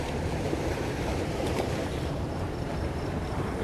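Steady rush of spillway water churning over rocks.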